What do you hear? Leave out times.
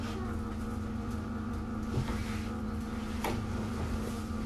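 A Sotetsu New 7000 series electric train standing at the platform with its doors shut: a steady hum from its onboard electrical equipment over a low rumble, with a few faint clicks.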